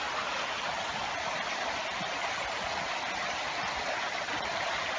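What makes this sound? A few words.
stream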